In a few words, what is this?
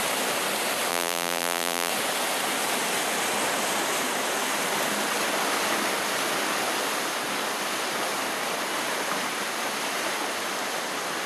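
water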